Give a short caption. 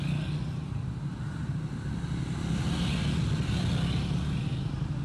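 Several Triumph 400 single-cylinder motorcycles, Speed 400s and Scrambler 400 Xs, riding past one after another with their engines running as a group sets off.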